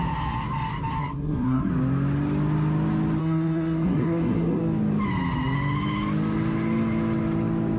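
Nissan 350Z drifting, heard from inside the cabin: the engine is held at high revs and dips briefly twice, and each dip is followed by about a second of tyre squeal. Near the end the sound cuts out suddenly and a quieter car engine takes over.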